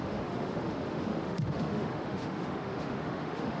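Steady rushing wash of small waves breaking and running up the sand at the waterline, with a single brief knock about one and a half seconds in.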